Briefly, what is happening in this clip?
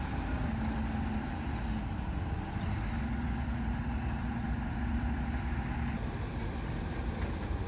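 Heavy diesel engine idling steadily with a low hum.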